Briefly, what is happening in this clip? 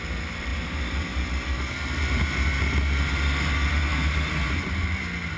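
Racing kart engine heard close up from on board at full race pace, its note climbing along the straights and falling under braking into corners several times.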